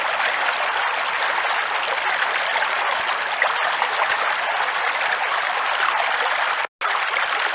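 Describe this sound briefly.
Shallow woodland stream running over stones.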